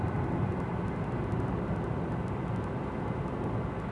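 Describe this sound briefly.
Steady road and engine noise inside a moving car's cabin at speed on a dual carriageway.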